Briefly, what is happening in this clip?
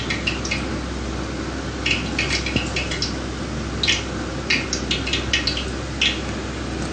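Hands pressing and smoothing a sticky mashed sago-and-potato mixture onto the back of an oil-greased steel bowl: irregular clusters of soft, wet clicking sounds over a low steady hum.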